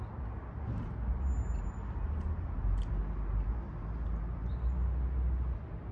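Low rumble of road traffic that swells for a few seconds and then eases, with a few faint clicks from food being handled on a tray.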